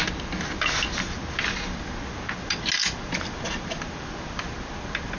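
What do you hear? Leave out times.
Small screws and a screwdriver clicking and tapping against the plastic shell of a Philips VCR-format video cassette as it is screwed back together: a handful of light, scattered clicks with gaps between them.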